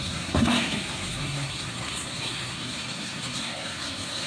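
A single dull thump about half a second in, over a steady background hiss.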